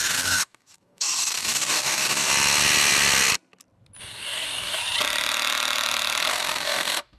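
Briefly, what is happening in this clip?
About seven bursts of cordless power tools working softwood, each cut off abruptly: a cordless circular saw cutting a 45-degree brace from a 2x board and a cordless driver running long exterior screws through the brace into the bench leg.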